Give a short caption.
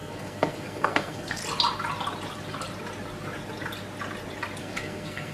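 Milk poured from a carton and a glass measuring cup into a bowl of batter.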